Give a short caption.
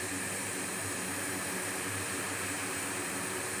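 Hot air rework station blowing a steady stream of hot air onto a MacBook logic board chip to melt its solder so the failed ISL6259 charger IC can be lifted off. The airflow is a steady rush with a thin high tone over it.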